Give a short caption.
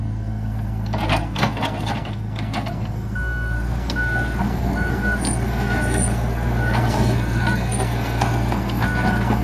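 John Deere 85G compact excavator's diesel engine running steadily while the boom, arm and swing are worked.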